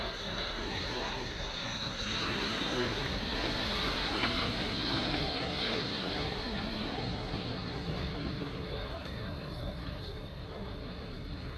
Fuji Rd., Hualien City - Fighter and Traffic Sound
Fighter and Traffic Sound